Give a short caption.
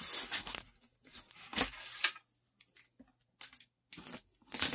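Packaging being torn open by hand on a cardboard mystery box: repeated short tearing and rustling in irregular spurts.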